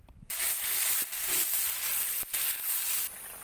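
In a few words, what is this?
water splash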